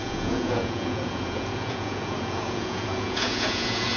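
Diesel railcar running slowly, a steady low engine and running-gear rumble heard from inside the cab. About three seconds in, a loud steady hiss starts suddenly and carries on.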